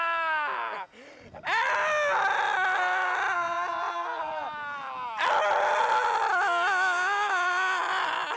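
A man yelling at the top of his voice in long, drawn-out howling cries: one ends about half a second in, then two more of several seconds each follow, the last wavering up and down in pitch.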